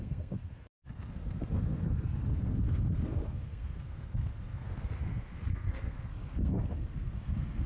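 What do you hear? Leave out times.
Wind buffeting the camera microphone in uneven gusts, over the rush of a shallow river.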